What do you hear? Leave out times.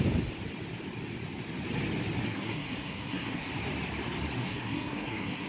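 Heavy rain driven by strong, gusty wind, with gusts buffeting the microphone in a deep rumble under the hiss of the rain.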